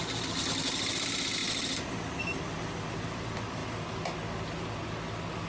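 Pencil tip chattering rapidly against the spinning natural-edge pear bowl as a line is marked around it, building for about two seconds and then stopping abruptly as the pencil is lifted. A single sharp click follows about two seconds later, over a low steady hum.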